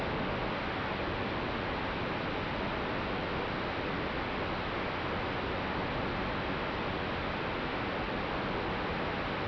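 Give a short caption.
Steady loud rush of wind and propeller noise picked up by a camera on a radio-controlled Top Flite P-51 Mustang model plane during a touch-and-go and flight. A faint steady motor tone runs underneath.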